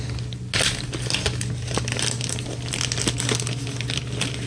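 Clear plastic zip-lock bag crinkling as it is handled, a faint run of irregular crackles that starts just under a second in.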